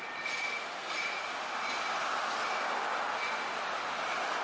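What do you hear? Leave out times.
Tram wheels squealing on curved street track, a high steady screech over the running rumble, with a string of clicks as the wheels cross rail joints and points while the tram passes close.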